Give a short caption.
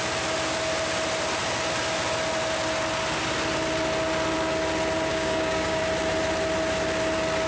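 Multitek MG129 diesel generator set running steadily.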